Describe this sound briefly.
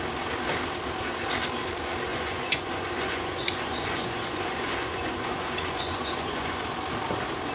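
Utility knife blade scraping and carving a bamboo birdcage rim, with occasional sharp clicks, over a steady background rumble.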